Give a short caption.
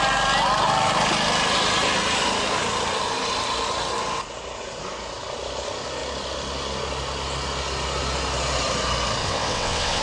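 Small motor scooter engine running as the scooter rides along the street, a steady low hum throughout.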